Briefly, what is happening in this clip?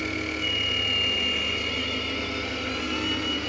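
Radio-controlled scale Hitachi Zaxis 870LCH hydraulic excavator: a steady high whine from its hydraulic pump as the boom, arm and bucket dig. The pitch steps up and down as the controls are worked, with brief louder swells.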